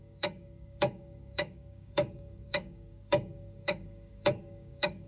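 Steady, even ticking, a little under two ticks a second, over a faint steady tone.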